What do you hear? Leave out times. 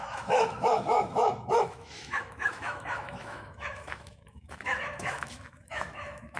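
A pack of dogs barking over and over, several barks overlapping.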